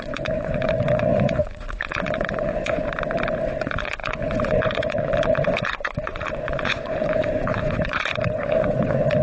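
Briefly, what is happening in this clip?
Underwater sound picked up by a camera held below the surface over a coral reef.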